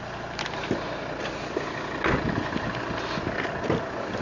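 A Volvo XC90's side door being shut, with one solid thump about halfway through, surrounded by a few lighter clicks and knocks of handling.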